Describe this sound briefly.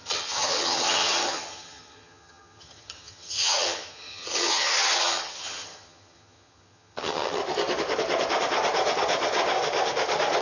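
Hand work on a painting in the studio: a few short scraping strokes.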